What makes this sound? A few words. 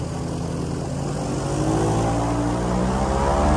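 airboat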